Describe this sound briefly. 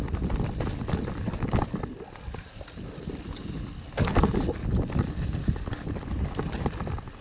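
Mountain bike riding fast down a dirt trail, heard from the rider's own camera: wind buffeting the microphone, tyres rumbling over the ground and the bike clattering over bumps.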